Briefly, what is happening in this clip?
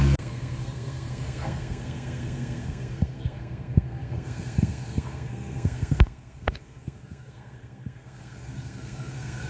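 A car engine is revved up and down again and again. The owner diagnoses rod knock and finds metal flakes in the oil.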